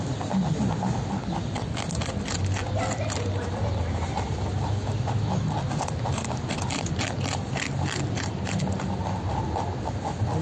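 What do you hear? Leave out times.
Rabbits chewing raw carrot.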